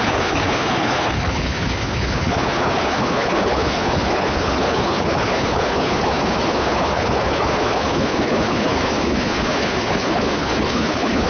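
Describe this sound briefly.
Stream of water running steadily: an even, continuous rush of flowing water.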